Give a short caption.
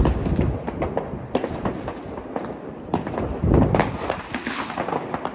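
Many fireworks going off at once all around: a dense, unbroken run of bangs and crackles.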